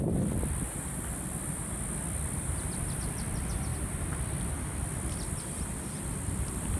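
Wind on a phone microphone: a steady low rumble with a stronger gust in the first half second, over a constant high hiss. A few faint quick chirps come about three seconds in and again past five seconds.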